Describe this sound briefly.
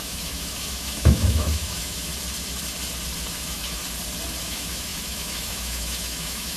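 Hot oil sizzling steadily in a cast-iron skillet as food fries.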